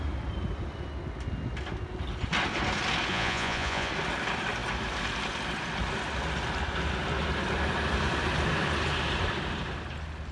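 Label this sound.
gravel dumping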